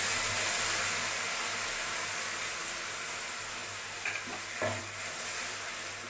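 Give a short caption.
A wet onion, ginger, tomato and spice paste hits hot oil in a kadai and sizzles.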